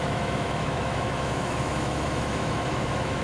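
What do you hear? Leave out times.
Heavy diesel truck engines running steadily under load as a concrete pump truck pumps and a ready-mix truck spins its drum at high speed to mix in extra water, with a steady whine over the loud engine noise.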